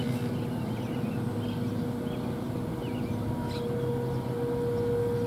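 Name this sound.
warning siren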